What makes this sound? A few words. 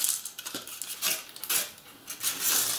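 file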